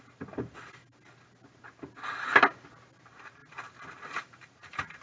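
A cardboard trading-card hobby box (2021 Panini Prizm football) being torn open by hand: scattered rustling and scraping of cardboard and wrap, with one louder rip about two seconds in. Near the end, foil card packs are lifted out and set down.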